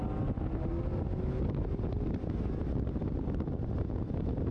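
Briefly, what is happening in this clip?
Car engine at full throttle on a drag strip launch.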